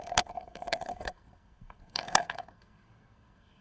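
Metallic clinking and rattling: a quick run of sharp clicks with a ringing note, then quiet, and a second short clatter a little over two seconds in.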